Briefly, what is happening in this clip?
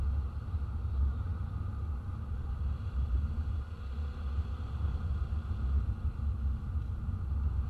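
Onboard sound of a TVS Apache RTR 160 4V's single-cylinder engine cruising at about 45 km/h: a steady low rumble of engine and road, with wind buffeting the camera microphone.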